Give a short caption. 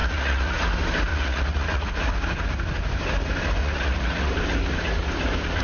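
TEM2 diesel locomotive engine running steadily.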